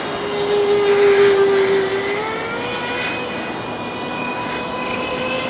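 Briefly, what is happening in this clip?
The twin electric ducted fans of a radio-controlled A-10 Warthog jet whine overhead as the model is caught in a death spiral.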